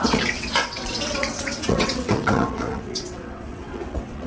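Water sloshing and steaming in a hot wok on a gas-fired wok burner, with a few metal knocks as the wok is handled; the loudest knocks come about two to two and a half seconds in.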